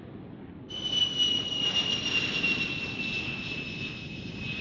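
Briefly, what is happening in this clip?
F-16 taking off.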